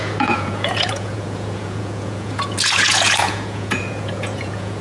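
Whole milk being poured with a measuring cup into a stainless steel mixing bowl: a short splashing pour about two and a half seconds in, with a few light clinks of the cup before and after.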